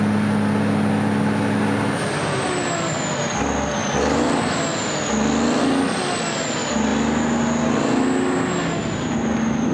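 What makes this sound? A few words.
diesel engine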